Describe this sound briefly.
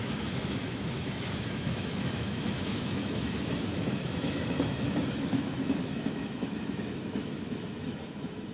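A freight train of flat wagons rolls past with a steady rumble, its wheels clattering over the rail joints.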